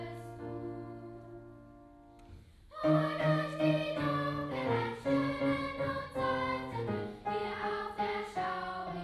Weinmeisterstr., Freie Waldorfschule - 6.Klasse singt Glucks Orpheo
08.11.2008 10:45, Monatsfeier in Waldorfschule, 6.Klasse singt aus C.W.Glucks Orpheus & Euridice
Berlin, Germany, 8 November 2008